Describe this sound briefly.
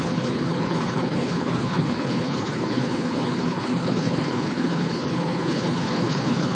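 Steady road and engine noise of a car moving at highway speed, heard from inside the cabin, with a constant hum over it.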